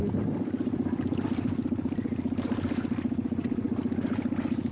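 Outboard motor running at low speed with an even, pulsing beat; its note drops just as the sound begins and then holds steady.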